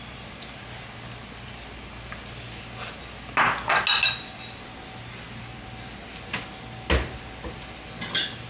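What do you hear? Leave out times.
Dishes and cutlery clinking and knocking now and then.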